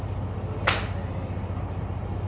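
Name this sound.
golf club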